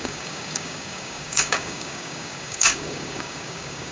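Plastic nippers snipping brittle old plastic off an Action Man figure's wrist peg: two sharp snaps a little over a second apart, the second the loudest, with a few fainter clicks around them.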